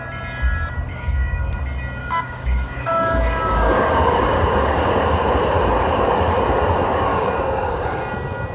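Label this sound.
trolley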